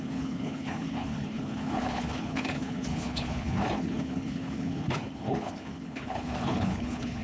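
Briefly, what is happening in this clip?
Bobcat mini excavator's diesel engine running steadily under hydraulic load as the bucket digs out soil and gravel along a concrete slab.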